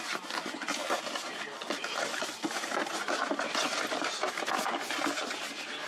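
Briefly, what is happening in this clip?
Cardboard and plastic packaging of a GoPro Hero 9 retail box being torn open and handled.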